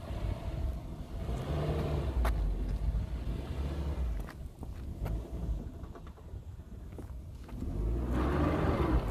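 Suzuki Jimny's 1.5-litre four-cylinder petrol engine running at low speed as the small 4x4 crawls over steep, uneven dirt mounds, with a few sharp clicks and knocks from the vehicle on the rough ground. It dips quieter in the middle and gets louder again near the end.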